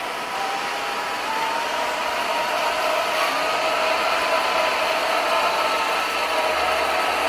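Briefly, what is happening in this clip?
Electric motors and gear drives of two 1/10-scale RC crawlers, a Traxxas TRX-4 and an Axial SCX10 II, whining steadily as they drive slowly along a wooden bridge deck.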